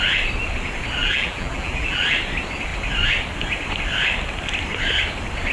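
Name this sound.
bird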